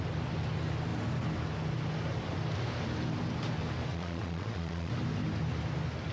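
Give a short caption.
Steady ambient drone: an even wash of noise over a constant low hum, with no distinct events.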